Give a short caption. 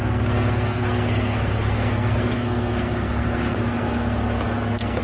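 Steady low hum of a running boat motor, with a constant tone over a rumbling wash.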